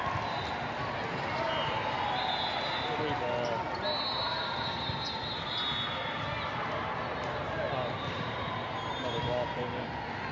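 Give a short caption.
Indoor volleyball match: a steady murmur of crowd and player voices, with the thuds of the ball being hit and short, high squeaks of athletic shoes on the court floor recurring throughout.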